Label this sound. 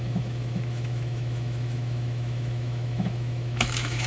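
room hum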